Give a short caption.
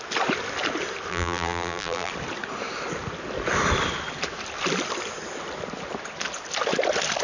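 River water splashing and sloshing, with scattered sharp clicks and knocks, as a hooked brown trout is played on a fly rod.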